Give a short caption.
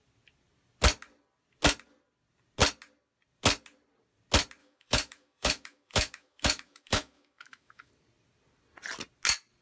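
WE Tech G19 gas blowback airsoft pistol firing, each shot a sharp crack as the gas cycles the slide.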